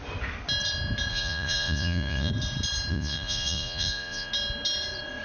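A hanging metal wind bell under the eaves is struck about half a second in and rings with a long, sustained tone of several unevenly pitched overtones. Short chirping glides sound above it, with a low rumble of wind on the microphone.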